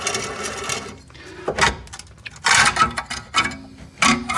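Sharp metallic clanks and clicks, a handful of separate strokes, as the Prius's front wheel hub and its steel flange are turned and shifted by a gloved hand.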